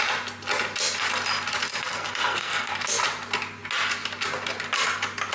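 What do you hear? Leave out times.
Small supplied metal wrench turning a nut on a bolt in a steel table-leg corner bracket, giving an irregular run of light metallic clicks and rattles as the nut is tightened. A faint low hum runs underneath.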